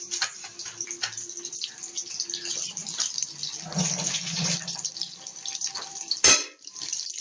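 Batter-coated kebab frying in hot oil in a small pan, sizzling and crackling steadily. A single sharp knock sounds near the end.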